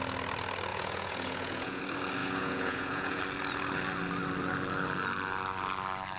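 A small helicopter flying low, its engine and rotor running steadily.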